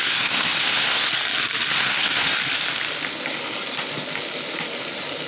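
Chopped peppers, onion and pineapple sizzling in hot oil in a non-stick pan, a steady frying hiss. In the second half a wooden spoon stirring them gives a few light clicks against the pan.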